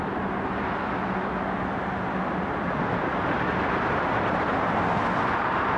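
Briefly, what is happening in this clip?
Steady noise of Seoul Metro Line 2 electric trains running across a railway bridge, heard from a distance and blended with city traffic.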